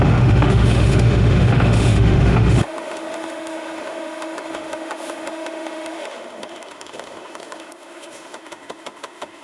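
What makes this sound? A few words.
ratchet wrench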